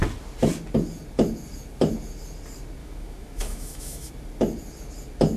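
Handwriting on an interactive touchscreen board: a series of short taps and scrapes as letters are drawn, with a longer scrape a little past the middle.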